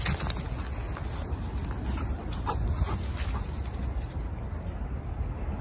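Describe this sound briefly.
Footsteps on leaf litter and wood chips, with scattered sharp clicks and a steady low rumble underneath.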